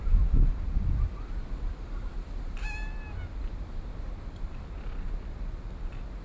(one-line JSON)
{"title": "Taitung City, Taiwan - winds", "date": "2014-01-16 15:54:00", "description": "Sound produced by the wind branches, Horsetail Tree, The distant sound of the waves, Dialogue among the tourists, Binaural recordings, Zoom H4n+ Soundman OKM II ( SoundMap2014016 -12)", "latitude": "22.75", "longitude": "121.17", "timezone": "Asia/Taipei"}